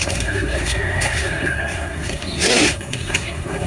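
A chicken gives one short call about two and a half seconds in, the loudest sound here, over a faint, steady farmyard background.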